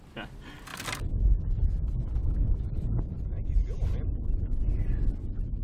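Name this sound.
wind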